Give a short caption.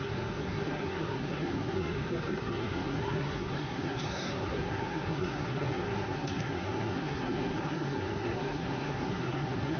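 A steady machine hum with a constant low tone, with a few faint light clicks of chopsticks against a metal mesh strainer as noodles are lifted out.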